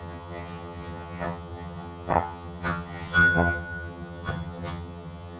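Wooden spatula knocking and scraping in a wok of mashed potato, a few faint, irregular knocks. About two thirds of the way in comes a sharper clink of kitchenware that rings briefly.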